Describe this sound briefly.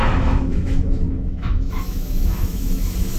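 A shower is turned on.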